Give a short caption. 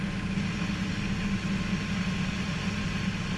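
Ikarus C42B microlight's engine and propeller running steadily on the approach to land, heard from inside the cockpit as a constant drone.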